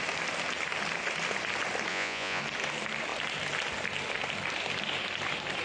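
Audience applauding steadily, a dense patter of hand claps.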